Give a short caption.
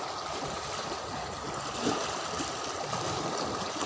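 Shallow sea water washing and lapping against a concrete seawall and rocks, a steady trickling, splashing wash.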